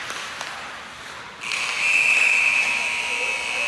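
Rink buzzer starting about a sixth of the way short of two seconds in and sounding one long steady high tone, over light clicks of sticks and skates on the ice.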